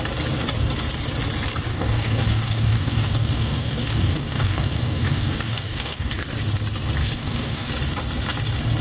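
Hot pot of laing simmering with a steady sizzling hiss as thick first-press coconut milk is poured in from a plastic bag over the taro leaves.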